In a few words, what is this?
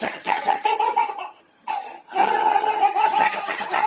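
baby laughter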